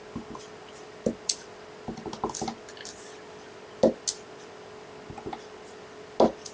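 Clear acrylic stamp block tapped on an ink pad and pressed down onto paper on a craft mat: a scatter of soft clicks and knocks, the two loudest about three and a half and six seconds in.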